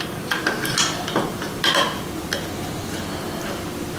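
Small screwdriver turning the terminal screws of a Sonoff Wi-Fi switch module, opening the terminals: a handful of faint, short clicks and ticks in the first two and a half seconds, then quiet.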